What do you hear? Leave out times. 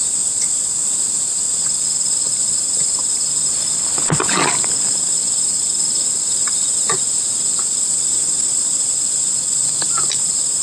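Steady high-pitched insect chirring, with scattered light clicks and clinks of small camp cookware and containers being handled.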